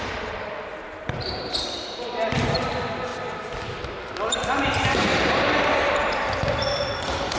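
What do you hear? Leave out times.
Futsal ball being kicked and bouncing on a hard indoor court, with sneakers squeaking on the floor, all echoing in a large sports hall; players call out now and then.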